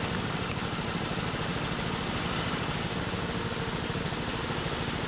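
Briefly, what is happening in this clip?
Go-kart engine running steadily.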